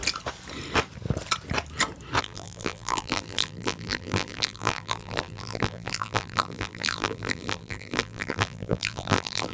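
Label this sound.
chewing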